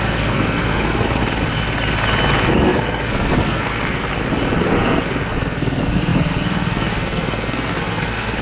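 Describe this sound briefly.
Mil Mi-24 helicopter's twin turboshaft engines and main rotor running on the ground ahead of takeoff: a loud, steady rushing noise with a faint high whine through it. Gusts of rotor wash buffet the microphone now and then.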